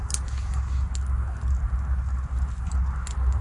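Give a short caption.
A knife cutting grilled meat on a plastic cutting board: scattered small clicks and scrapes.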